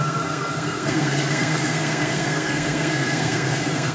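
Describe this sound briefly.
Silvercrest Monsieur Cuisine Connect food processor running its blade at speed 5, mixing the minced-meat and yogurt meatloaf mixture in its bowl.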